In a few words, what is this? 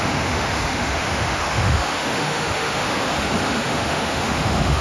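river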